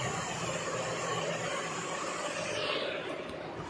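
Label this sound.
embroidery machine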